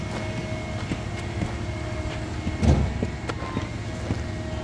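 An engine runs steadily, mixed with scraping and clicking from hand tools working wet concrete and gravel, and a louder scrape or knock about three seconds in.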